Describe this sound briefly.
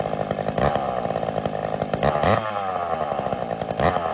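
McCulloch Super Pro 81 two-stroke chainsaw running.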